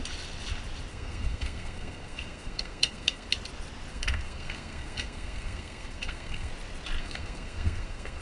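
Downhill mountain bike rolling slowly, with scattered light clicks and rattles from the bike, including three sharp clicks in quick succession about three seconds in, over a low rumble.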